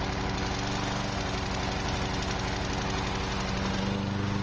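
Troy-Bilt push mower's 190cc 675-series engine running steadily, just started and still cold. About four seconds in, the engine note turns deeper and fuller as the mower is set back down on its wheels.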